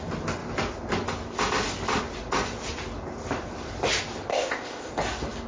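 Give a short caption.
Bedding rustling as a sheet and pillow are pulled straight on a bed, with a few short soft knocks.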